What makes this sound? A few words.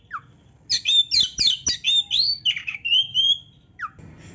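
magpie-robin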